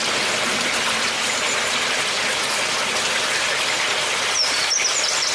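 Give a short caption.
Nature ambience.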